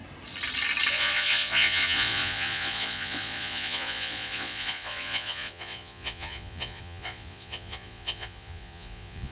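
Chopped onions dropped into hot melted butter in an aluminium pot, sizzling loudly from about half a second in and then dying down. A metal spoon taps and scrapes against the plate and pot rim as the onions are pushed in, with a single clink near the end.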